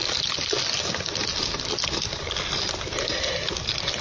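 Irregular small clicks, ticks and crinkles of hands handling a plastic snack wrapper and split wooden kindling while laying a campfire.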